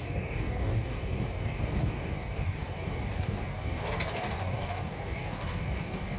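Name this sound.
freight train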